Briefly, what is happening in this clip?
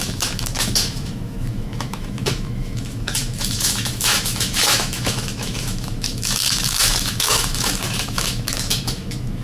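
Upper Deck Series Two hockey card pack wrappers crinkling and tearing open in irregular bursts as packs are opened and the cards handled.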